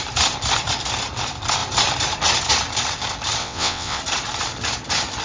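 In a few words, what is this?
shopping cart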